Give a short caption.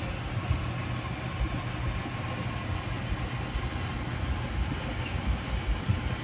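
Ford F-450 bucket truck's engine idling steadily, heard from inside the cab.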